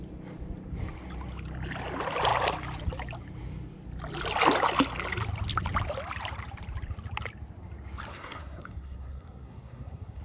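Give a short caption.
Pond water sloshing and splashing around a person's legs as he wades out into it, with loud bursts at several points and breathing close to the microphone.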